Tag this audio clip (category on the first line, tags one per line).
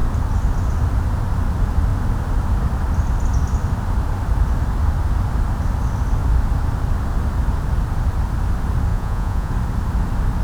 Soundscapes > Nature
natural-soundscape
soundscape
meadow
phenological-recording
nature
field-recording
raspberry-pi
alice-holt-forest